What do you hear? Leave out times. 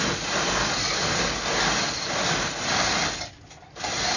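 Manual chain hoist being worked by hand to lift an engine block.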